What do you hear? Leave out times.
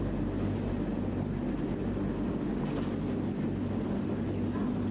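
Loaded Speed Queen coin-operated tumble dryers running: a steady, loud hum from the drum motors and blowers, with a low, regular throb as the drums turn.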